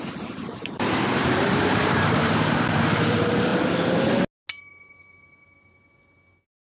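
Steady outdoor street noise with a slowly rising engine-like tone, which cuts off abruptly about four seconds in. A single bright bell-like chime then rings once and fades out over about two seconds against dead silence, a ding laid over the cut.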